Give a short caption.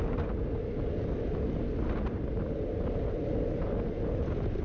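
Loud, steady wind buffeting the microphone of a camera riding along on a moving bicycle, with a constant low hum underneath and scattered light ticks and knocks.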